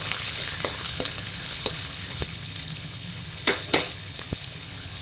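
Minced garlic sizzling in hot oil in a metal pan as it fries to golden brown, with a steady hiss and the small scrapes and clicks of a stirring spoon. About four seconds in come two louder knocks of the spoon against the pan as chopped onion is tipped in.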